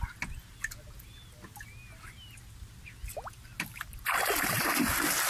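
Hooked king mackerel thrashing at the surface beside the boat: a sudden loud burst of splashing about four seconds in that fades over about a second and a half.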